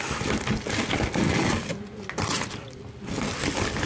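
Plastic mailer bag crinkling and rustling as hands work it open and reach inside, busiest in the first three seconds and then dying down to a few scattered crackles.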